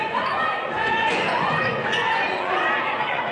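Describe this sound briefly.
Basketball bouncing on a hardwood gym court during play, with three sharp bounces in the large hall, over voices.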